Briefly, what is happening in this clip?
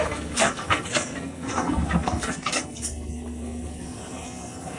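Case wheeled excavator's diesel engine running steadily while its bucket breaks down breeze-block walls.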